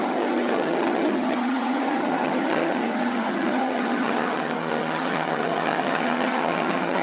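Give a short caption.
Several 410 sprint car engines, big-block V8s, running at full race volume around a dirt oval, their pitch rising and falling over and over as drivers get on and off the throttle through the turns.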